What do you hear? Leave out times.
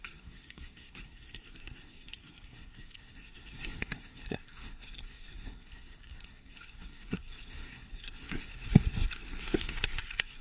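Mountain bike ridden fast along a leaf-covered dirt singletrack: a steady rush of riding noise with frequent rattles and knocks from the bike over bumps.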